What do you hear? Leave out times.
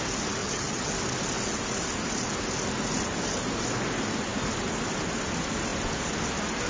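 Chorus of crickets and other insects: a steady, dense high-pitched trilling that runs on without a break.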